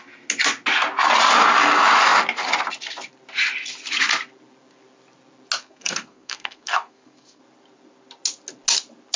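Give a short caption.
Small neodymium magnetic balls clicking and clattering as they snap together, in scattered sharp clicks and quick runs of them.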